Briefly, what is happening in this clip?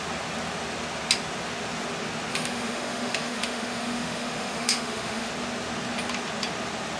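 Click-type torque wrench tightening oil pump bolts to 20 foot-pounds.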